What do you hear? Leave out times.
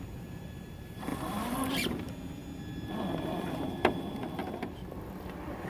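Traxxas TRX-4 RC scale crawler climbing rock: its 21-turn Titan brushed motor and gear train whine as it creeps and surges, with tyres scraping on the stone.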